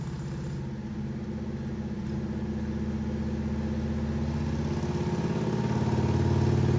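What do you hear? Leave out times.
Harley-Davidson CVO Road Glide's Milwaukee-Eight VVT 121 V-twin, fitted with a Sawicki Speed aftermarket exhaust, making a dyno pull under load. The revs climb steadily.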